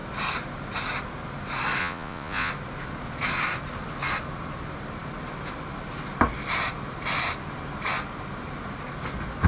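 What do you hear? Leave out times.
Aerosol can of matte black spray paint: the mixing ball rattles fast as the can is shaken.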